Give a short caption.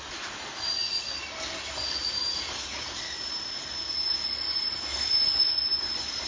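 Empty intermodal container flat wagons of a slow freight train rolling past, their wheels squealing in high thin tones over a steady low rumble.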